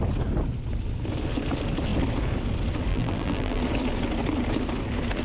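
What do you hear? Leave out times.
Mountain bike ridden fast down a dirt and gravel trail: wind buffeting the microphone over the tyres' steady rumble on the ground, with a constant scatter of small rattles and knocks from the bike.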